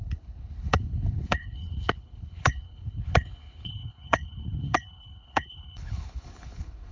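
An axe pounding a wooden stake into the ground: about ten sharp blows, roughly one every half second, most with a short metallic ring from the axe head. The blows stop about five and a half seconds in.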